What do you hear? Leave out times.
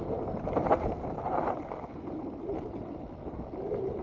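Mountain bike riding fast down a dirt and gravel trail: a loud, rough rush of wind on the microphone mixed with tyre rumble and rattling over the ground.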